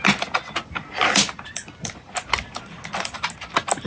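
Fingernails picking and tapping at a cardboard box of paint tubes while trying to open it: a run of small clicks and scrapes, with two louder clicks about a quarter second and one and a half seconds in.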